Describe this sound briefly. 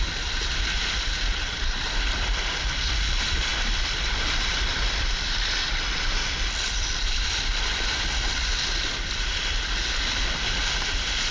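Laser sailing dinghy under way in a 15–20 knot wind: water rushing along the hull, with a steady low wind rumble on the camera's microphone.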